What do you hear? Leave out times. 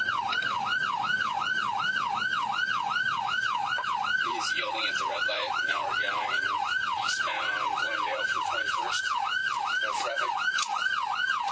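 Police car siren on yelp.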